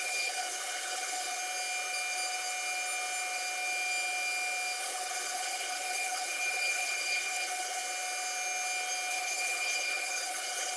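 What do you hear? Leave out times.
CNC router spindle running with a steady high whine at several pitches while its bit carves grooves into a wooden board, over an even cutting hiss.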